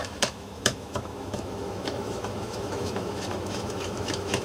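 Small screwdriver turning out the screws of a plastic smart-plug case: a few light clicks in the first second and a half, then quieter scattered ticks.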